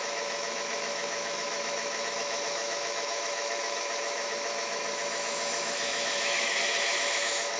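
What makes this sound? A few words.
belt sander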